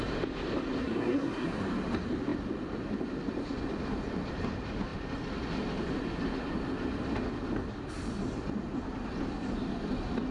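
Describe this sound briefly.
Heritage diesel multiple unit running along the line, heard from on board: a steady rumble of the diesel engine and of the wheels on the rails.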